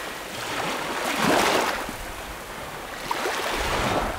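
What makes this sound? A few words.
sea waves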